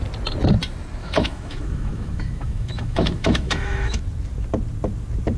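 Cordless drill motor whirring briefly about three and a half seconds in, driving a screw through a railing's lower bracket. Several sharp knocks and clicks come before and around it.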